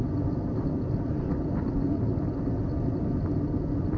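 Steady wind rumble on the microphone of a camera moving along with a bicycle, mixed with rolling road noise.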